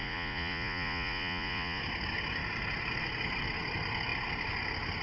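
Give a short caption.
Model Class 24 diesel locomotive running steadily through the yard: a continuous engine-like drone with a faint whine that wavers slowly in pitch.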